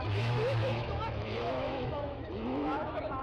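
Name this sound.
race car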